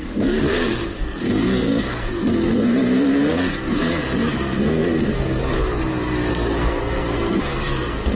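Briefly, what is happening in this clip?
Yamaha YZ250 two-stroke dirt bike engine under hard riding.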